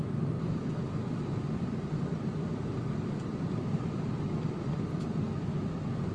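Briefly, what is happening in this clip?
Steady engine and tyre noise heard inside the cab of a 2007 Dodge four-wheel-drive truck driving on snow-covered roads.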